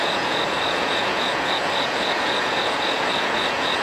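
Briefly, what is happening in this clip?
Night chorus of calling insects: a steady high, evenly pulsing trill over a dense, even hiss of many callers.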